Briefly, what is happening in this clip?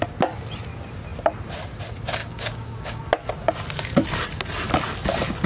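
Fingers mixing a dry, crumbly powder in a stainless steel bowl.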